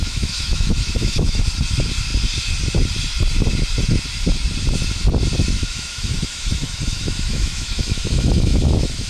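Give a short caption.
Steam locomotive hissing as it lets off steam.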